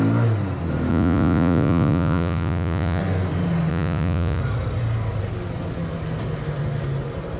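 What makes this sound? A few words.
engine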